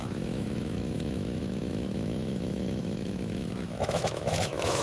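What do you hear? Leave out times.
A small engine of outdoor power equipment running steadily.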